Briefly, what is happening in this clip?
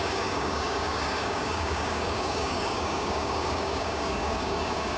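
Jet turbine running steadily with a loud, even roar and whine.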